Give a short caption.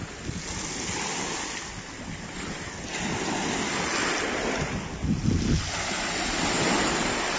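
Small waves breaking and washing up a pebble beach.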